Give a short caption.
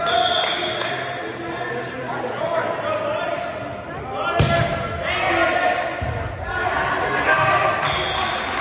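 Several voices of players and spectators talking and calling out in a large echoing gym, with sharp thumps of a volleyball being hit or bounced on the hardwood floor.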